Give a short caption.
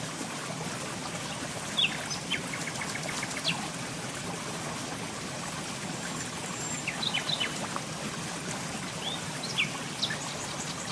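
Steady flowing water, with birds chirping briefly several times in the latter half.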